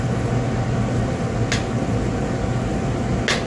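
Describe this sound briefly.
Chopsticks tossing noodle salad in a stainless steel bowl, clicking against the metal now and then: about six sharp clicks.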